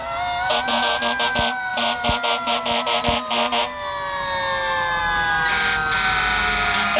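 Fire truck sirens wailing, their pitch gliding slowly downward, over fast, evenly pulsed blasts of a warning horn through the first half, with another burst of pulses near the end.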